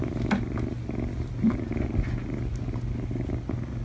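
Grey tabby kitten purring faintly and steadily while being handled, with a couple of soft ticks about half a second and one and a half seconds in.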